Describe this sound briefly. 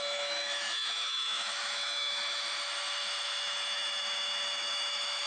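CNC router milling soft florist's foam: a very loud, steady whine of several high tones from the spindle and drives over a hiss as the bit carves the foam.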